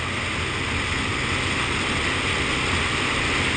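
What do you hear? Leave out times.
Wind rushing over the camera's microphone on a moving motorcycle, with engine and road noise underneath.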